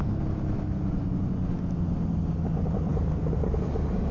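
KTM Duke 390's single-cylinder engine running at a steady cruise while riding, with wind rushing over the microphone.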